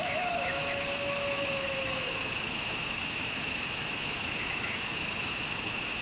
TaoMi Li., 桃米里 Puli Township - Early morning
Bird calls, Insect sounds, Early morning, Crowing sounds
Zoom H2n MS+XY
Nantou County, Puli Township, 桃米巷11-3號, 30 April